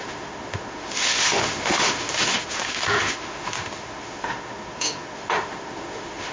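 A kitchen knife crunching through the crisp toasted crust of a sandwich for about two seconds, ending in a sharp knock of the blade on a wooden cutting board. A single sharp tap follows a couple of seconds later.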